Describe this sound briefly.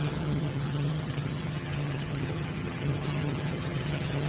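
Motor scooters passing on a wet road, their tyres hissing on the wet asphalt.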